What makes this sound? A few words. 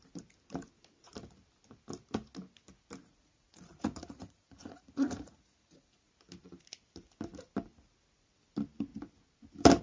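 toy figures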